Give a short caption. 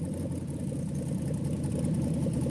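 Off-road rock crawler's engine working hard up a steep climb.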